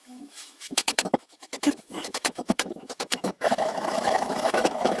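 A run of sharp clicks and knocks, then from about two-thirds in a steady scraping as a hand file is worked over the end of a green-oak mallet handle.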